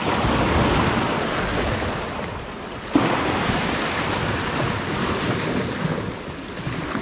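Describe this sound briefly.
Sea surf washing against a rocky shore, swelling and easing, with wind on the microphone.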